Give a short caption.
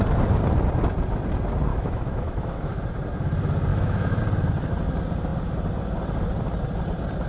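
Motorcycle running along a road, engine and riding noise steady.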